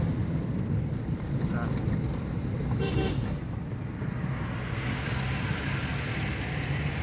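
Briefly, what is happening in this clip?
Inside a moving car's cabin: steady engine and tyre hum on the road.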